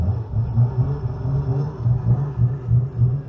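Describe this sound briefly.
Ski-Doo snowmobile engine running steadily at idle.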